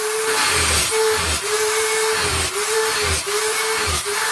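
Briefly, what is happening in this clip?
Electric drill mounted in a homemade drill stand.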